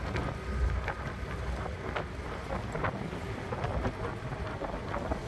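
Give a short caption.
Wind buffeting the microphone over road and engine noise while riding in an open-sided auto-rickshaw along a rough road.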